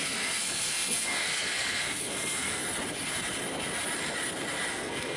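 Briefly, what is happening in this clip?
Oxy-fuel cutting torch burning out a steel leaf spring shackle bushing: a loud, steady hissing rush of flame and cutting oxygen, starting abruptly.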